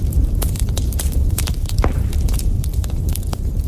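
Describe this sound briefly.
Crackling fire ambience: irregular soft crackles and pops over a steady low rumble.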